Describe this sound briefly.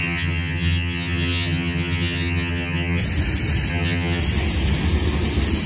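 Freight train cars rolling past on the rails: a steady low rumble with a constant hiss over it.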